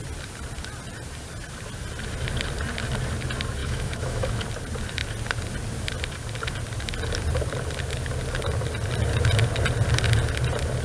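Raindrops ticking irregularly on the camera housing, over a low rumble of wind on the microphone that gusts stronger near the end.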